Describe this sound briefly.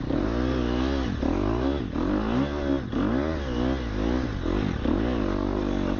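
Dirt bike engine ridden over rough trail, its revs rising and falling quickly as the throttle is worked.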